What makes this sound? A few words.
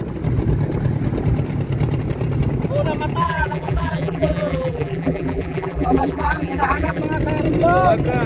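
crowd cheering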